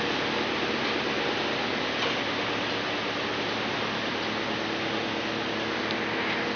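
218 wood chipper and its chip conveyor running steadily during a trial run. The machine makes a loud, even noise with a low hum under it and a couple of faint ticks.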